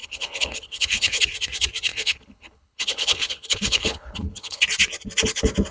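80-grit sandpaper rubbed by hand in quick back-and-forth strokes over hardened epoxy filler on a classic GM steering wheel rim, levelling the filler down. The strokes break off briefly about two seconds in, then stop just before the end.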